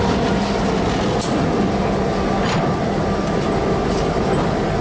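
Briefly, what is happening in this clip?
New England Central diesel locomotive 3845 running as it pulls a freight train past, its engine drone steady.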